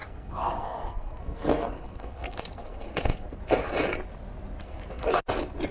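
A person biting into and chewing a large mala-spiced squid: a run of irregular bites and chews.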